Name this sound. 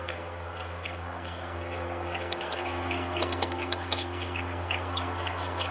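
birds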